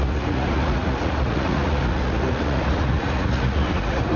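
Loud, steady rumbling background noise with no voice over it.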